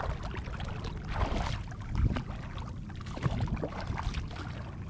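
River water splashing and sloshing as a person kicks and thrashes in the shallows in boots, a run of separate splashes over a steady wash of moving water.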